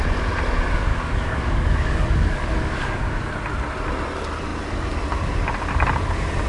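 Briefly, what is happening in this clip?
Motorbike engine running while riding, with a steady low wind rumble on the microphone.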